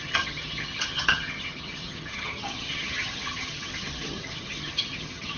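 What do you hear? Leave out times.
Hot oil sizzling steadily in a steel pot as a tempering of curry leaves, cumin, nigella seeds, whole red chillies and mustard seeds fries, with scattered clicks and knocks of utensils and spice jars.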